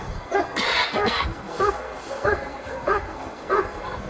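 German Shepherd barking repeatedly at a protection helper in a steady rhythm, about one and a half barks a second. A short hissing rasp comes about a second in.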